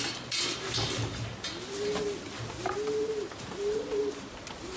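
Pigeons cooing in the barn: a series of soft, low coos repeating about once a second. Near the start, rustling and knocking as a plastic feed bucket is handled.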